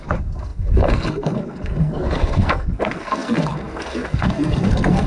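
Water slapping and splashing against a small boat's hull, with wind on the microphone and irregular knocks and clatter on deck.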